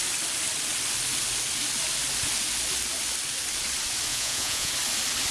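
Fountain water pouring over a rim in thin streams and splashing into the basin below, a steady hiss, with a hand held in one of the falling streams spraying the water.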